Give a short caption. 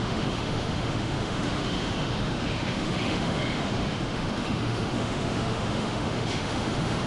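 Ocean surf washing onto the shore in a steady rush.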